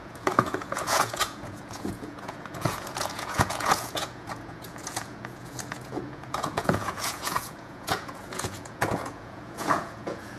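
Irregular clicks, taps and short rustles of cardboard and paper trading-card packaging being handled, one every half second to a second or so.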